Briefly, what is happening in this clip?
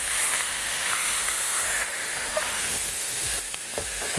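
Hot fat sizzling in a pan as a freshly seared turkey breast roast is handled with tongs and set onto vegetables in a granite-coated pan.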